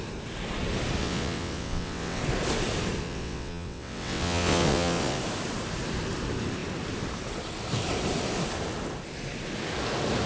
Unnamed Road, Gdańsk, Polska - Mewia Łacha
This sounds were recirding during the soundwalks organised during the project: Ucho w wodzie.( Ear in the water.) This is a place of nature reserve, where normally walks are forbidden, but walked there with guardes who watched out the birds nests.
Gdańsk, Poland, 18 June, ~13:00